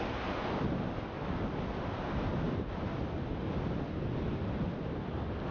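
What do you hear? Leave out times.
Loud rushing wind buffeting the camera microphone as a tandem pair descends under an open parachute canopy, swelling and easing in gusts.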